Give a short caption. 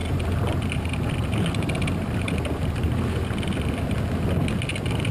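Small outboard motor running steadily at trolling speed, a low drone under wind and water noise, with scattered small clicks and knocks from fishing tackle being handled.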